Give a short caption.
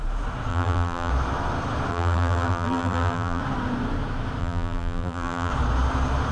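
City bus driving along a street, heard from inside the cabin near the front: the engine runs under a steady wash of road and tyre noise, its note rising and falling as the bus changes speed.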